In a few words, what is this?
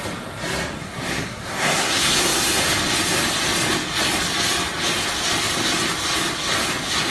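filling machine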